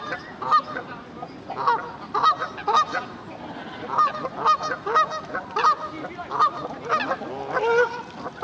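Waterbirds calling: a steady run of short, repeated calls, about two a second, some overlapping.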